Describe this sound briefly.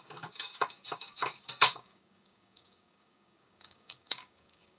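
Aviation snips cutting thin sheet metal: runs of crisp snips as the blades close through the sheet.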